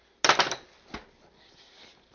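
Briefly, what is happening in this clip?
A wrench and loose steel parts clinking and clunking as the rear axle nut is walked off a 1970 Honda CB/CL 350's axle and the nut, washer and chain adjuster plate are handled. There are a few separate knocks.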